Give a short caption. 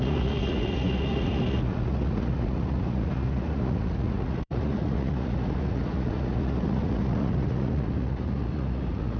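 Bajaj Pulsar N160 single-cylinder motorcycle cruising at highway speed, a steady engine drone under heavy wind rush over the helmet or body microphone.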